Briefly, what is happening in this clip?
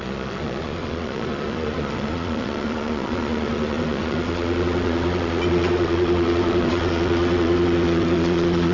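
Fendt 409 Vario tractor's four-cylinder diesel engine running as it pulls a sand-bedding spreader, growing louder as it draws near.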